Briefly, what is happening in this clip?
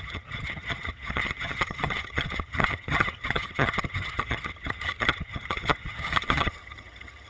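Sled sliding fast over packed snow: a continuous scraping hiss.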